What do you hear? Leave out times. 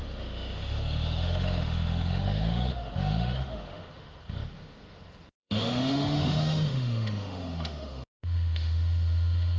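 Off-road 4x4 engines revving hard while the vehicles crawl through deep mud ruts. The pitch climbs and falls again and again as the throttle is worked, with a held stretch of steady high revs.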